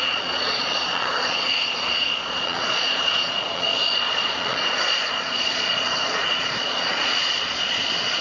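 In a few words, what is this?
jet engine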